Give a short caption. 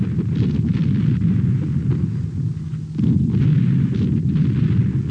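Battle sounds: a continuous rumble of artillery fire and explosions.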